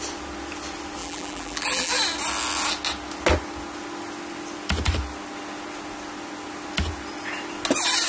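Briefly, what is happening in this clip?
A kitten moving and pawing inside a clear acrylic box: irregular light taps and knocks on the plastic, with a few short scratchy rustles, over a faint steady hum.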